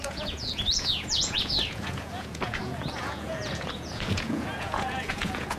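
Outdoor market ambience: a low murmur of background voices, with birds chirping in quick high glides, most busily in the first two seconds.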